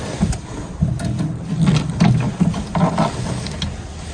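Needle-nose pliers working the small coil springs off the retaining pin of an ATV plow's shear-pin mount, giving a few light metallic clicks and scrapes. A low rumble comes and goes under them.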